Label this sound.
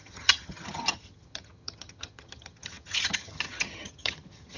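ratchet wrench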